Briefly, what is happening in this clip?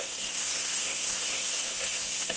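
Garlic and sliced red onions sizzling in oil in a steel pot as they are sautéed, stirred with a wooden spatula that taps and scrapes against the pot.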